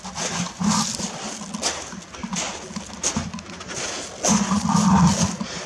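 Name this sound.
shingle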